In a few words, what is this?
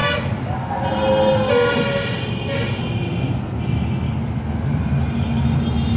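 vehicle horn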